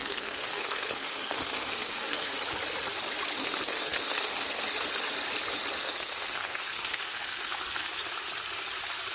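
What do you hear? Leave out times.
Small stream rushing over rocks and splashing down little cascades into a pool. A steady water noise whose tone shifts abruptly a few times.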